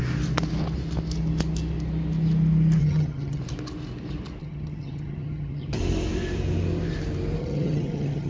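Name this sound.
vehicle engine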